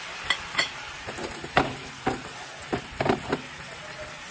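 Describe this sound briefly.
Water and sugar sizzling in a hot nonstick frying pan.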